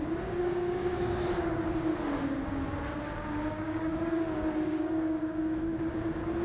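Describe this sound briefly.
QAV 250 quadcopter's DYS 2300kv brushless motors and propellers, heard from the onboard camera.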